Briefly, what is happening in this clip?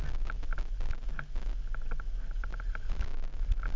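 Wind buffeting an action camera's microphone: a steady low rumble, broken by scattered sharp clicks and knocks.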